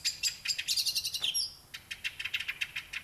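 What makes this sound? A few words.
songbird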